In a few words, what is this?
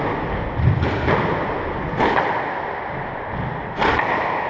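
squash ball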